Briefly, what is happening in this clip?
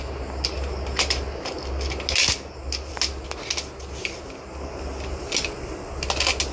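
Kittens playing on a hard wooden surface.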